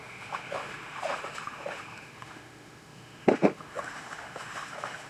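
A greyhound wading through shallow floodwater, its legs sloshing and lightly splashing the water every fraction of a second. Just past the middle there is a brief, much louder double thump.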